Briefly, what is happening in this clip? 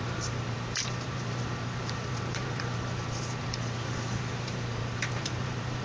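A utility knife nicking and scraping through old heat-shrink tubing on RC brushless motor wires.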